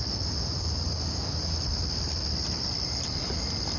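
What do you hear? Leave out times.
Steady high-pitched chorus of night insects, like crickets, running without a break.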